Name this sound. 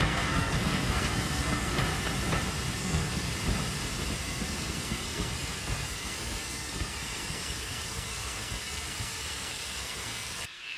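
steam train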